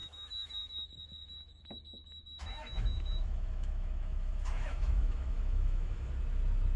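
Twin Yamaha engines being started: a rhythmic cranking for about three seconds, then the engines catch and settle into a steady low idle. A high-pitched warning buzzer at the helm beeps along with the cranking and stops about three seconds in.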